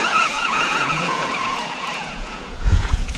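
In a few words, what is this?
fishing reel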